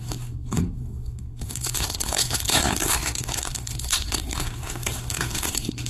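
Foil wrapper of a hockey card pack crinkling as it is torn open by hand, after a brief knock about a second in.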